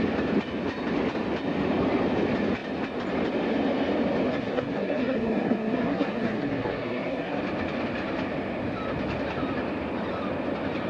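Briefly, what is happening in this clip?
A diesel train running by on the rails.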